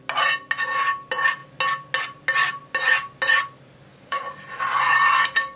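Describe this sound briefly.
A ladle stirring curry udon in a white ceramic pot.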